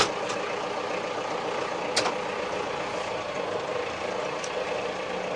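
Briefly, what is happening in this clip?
Kubota MZ755 tractor's diesel engine running as the tractor drives off, heard from inside its closed cab.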